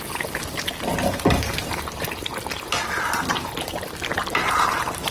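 Thick chicken curry bubbling in a karahi as a metal ladle stirs it, with small scrapes and clicks of the ladle on the pan and one sharp knock about a second in.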